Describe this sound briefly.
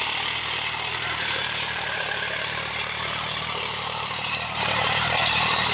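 John Deere 5105's three-cylinder diesel engine running steadily at about 1600 RPM under the load of a cultivator, holding its speed without bogging down.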